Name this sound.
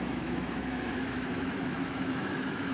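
diesel locomotive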